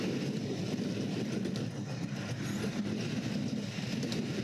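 Wooden roller coaster train running over its track, a loud steady rumble and rattle of the wheels, heard from a seat on board.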